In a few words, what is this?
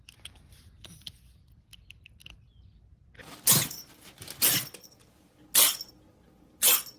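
kitten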